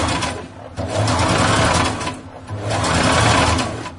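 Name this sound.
sewing machine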